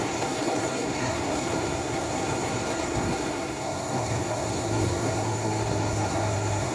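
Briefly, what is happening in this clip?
Bee vacuum's motor running steadily, a constant whine over rushing air.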